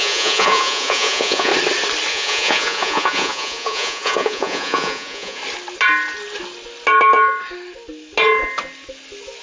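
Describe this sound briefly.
Liver frying in oil in a stainless steel pot, a steady sizzle, stirred with a wooden spoon that knocks against the pot now and then; the sizzle is the sign that the cooking water has boiled off.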